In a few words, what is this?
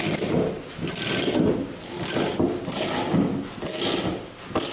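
ratchet wrench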